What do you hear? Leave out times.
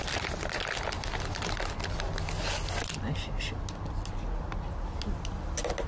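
Handling noise of gummy candy blocks being set onto a paper candy house on a paper plate.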